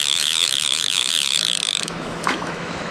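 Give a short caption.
Fly reel's click-and-pawl check ratcheting in a fast, steady buzz as line runs through it while a hooked fish is played.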